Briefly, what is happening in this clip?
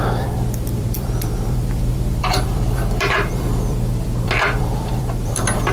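Small metal screws and a steel mounting bracket being handled as the screws are twisted in by hand: a few faint, scattered clicks and taps over a low steady hum.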